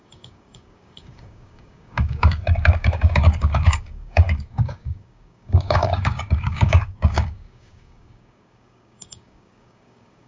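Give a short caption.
Typing on a computer keyboard.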